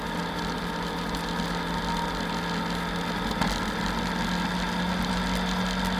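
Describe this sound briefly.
Lada 2109's four-cylinder petrol engine heard from inside the cabin, running hard at high revs under racing load.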